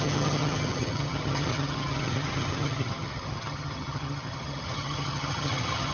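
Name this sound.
motorcycle engine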